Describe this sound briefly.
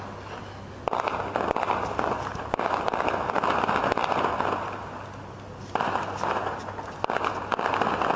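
Heavy gunfire.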